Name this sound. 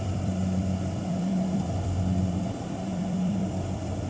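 combine harvester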